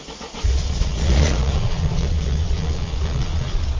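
Air-cooled Volkswagen flat-four engine of a trike turning over on the starter, catching about half a second in, revving briefly, then running. It fires up now that the ignition coil's feed lead has power again.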